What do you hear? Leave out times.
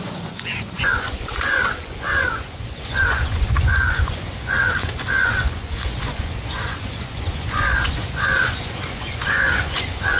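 Bird calls.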